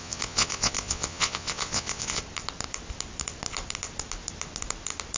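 Bristles of a paddle hairbrush flicked right against the microphone, a quick run of sharp clicks, about eight a second, that stops shortly before the end.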